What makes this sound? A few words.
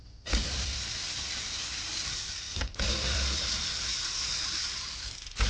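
power driver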